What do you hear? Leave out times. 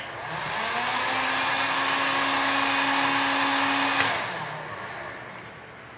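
Heat gun clicked on.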